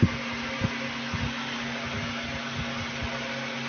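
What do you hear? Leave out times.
Steady mechanical hum with a few constant tones running under everything.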